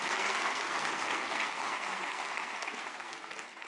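Audience applauding, a dense patter of many hands clapping that steadily fades away toward the end.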